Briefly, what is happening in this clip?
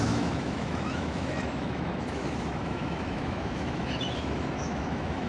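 Steady road traffic.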